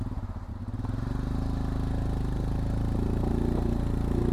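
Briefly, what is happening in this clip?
Royal Enfield Scram 411's air-cooled, fuel-injected 411 cc single-cylinder engine pulling away.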